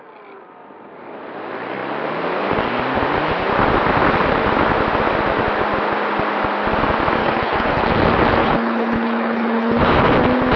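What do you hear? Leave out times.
Radio-controlled Cessna 188 model airplane in low flight, heard from its onboard camera as a loud rush of wind and propeller noise.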